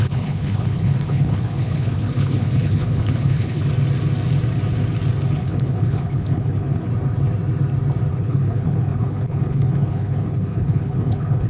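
Chicken curry hissing and sizzling in a hot pan as water is added, over a steady low hum; the sizzle eases off about six and a half seconds in.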